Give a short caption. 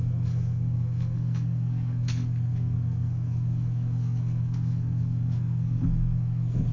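A steady low hum runs throughout, with a few light clicks and a couple of soft thumps as laptop parts and the cooling fan are handled on the bench.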